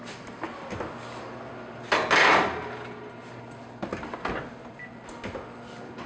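Kitchen wall oven and metal sheet pan being handled: the oven door opening and a sheet pan on the oven rack, with one loud clatter about two seconds in and lighter clicks and knocks after it.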